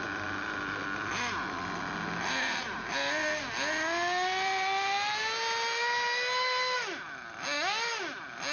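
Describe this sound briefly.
Nitro RC car engine running at a steady idle.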